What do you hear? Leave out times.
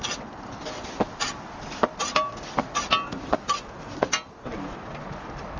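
Metal spatula clanking and scraping on a flat-top steel griddle: a quick run of sharp clanks, some with a short metallic ring, over a steady hiss.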